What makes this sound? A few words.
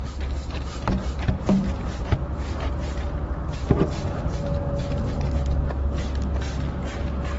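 spray bottle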